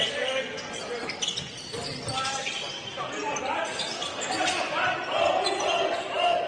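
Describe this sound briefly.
Live sound of an indoor basketball game: a basketball bouncing on a wooden court, with the voices of people around the court throughout.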